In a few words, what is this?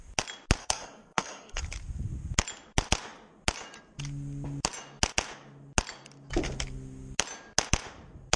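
pistol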